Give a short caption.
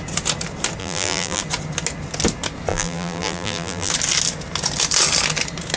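Plastic-foil wrappers of 2021 Bowman baseball card packs being torn open and crinkled by hand, in irregular bursts with short pauses between packs.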